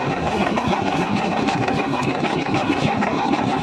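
Small outrigger fishing boat's engine running steadily, with an even pulse of about ten beats a second.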